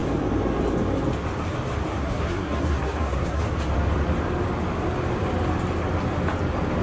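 A huge cauldron of donkey meat broth at a rolling boil: a steady low rumbling bubbling, with a few faint knocks and splashes from the bamboo whisk and iron hook working in the pot.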